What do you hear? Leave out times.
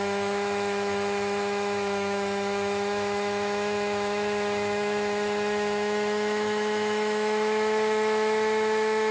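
Komatsu 3500 35cc two-stroke chainsaw, just started.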